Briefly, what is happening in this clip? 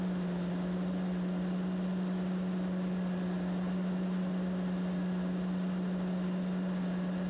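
Caterpillar D9G bulldozer's turbocharged diesel engine running.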